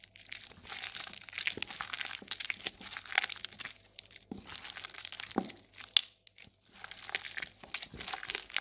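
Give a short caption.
Hands squeezing and kneading soaked, crumbled soap: wet crunching and crackling, in repeated irregular squeezes.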